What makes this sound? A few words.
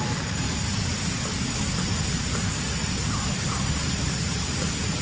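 ambient noise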